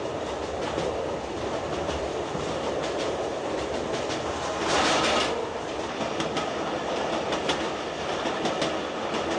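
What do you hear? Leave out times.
HO-scale model trains running on the layout's track.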